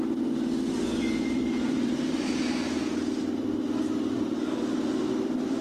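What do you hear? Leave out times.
Passenger train moving along a station platform, with a steady low hum.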